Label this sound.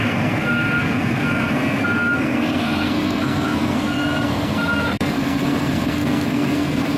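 backhoe loader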